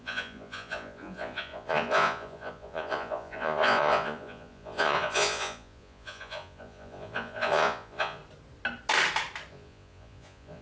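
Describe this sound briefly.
Aluminium plates and small metal hardware clinking and knocking together at irregular intervals as they are handled and fitted during assembly.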